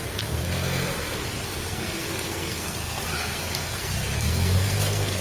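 Low engine hum of a vehicle, swelling about four and a half seconds in and easing off near the end, over steady outdoor background hiss.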